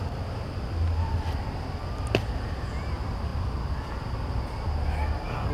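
Outdoor ambience: a low rumble and a steady high-pitched hum, with one sharp click about two seconds in.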